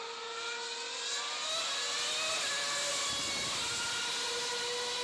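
A 2013 Formula 1 car's 2.4-litre V8 engine at very high revs, the revs climbing over the first two seconds as it accelerates down the straight. It is loudest about three to four seconds in as it passes, and its pitch drops as it goes away. A steady whistling tone runs underneath.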